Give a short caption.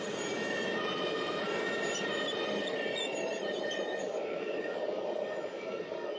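A radio-controlled Volvo hydraulic excavator model driving on its tracks.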